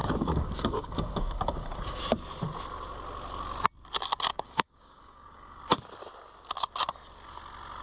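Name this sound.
car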